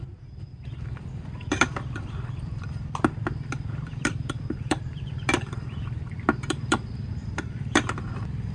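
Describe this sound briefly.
Metal ladle clicking and clinking against the pot rim and a ceramic bowl as broth is scooped and poured, in two bursts of rapid clicks, over a steady low rumble.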